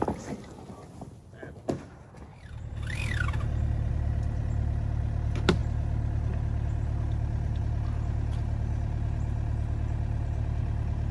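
A few sharp knocks of timber being handled, then, about two and a half seconds in, a nearby heavy-equipment engine starts to be heard, running steadily with a low, even rumble. One further knock comes about five and a half seconds in.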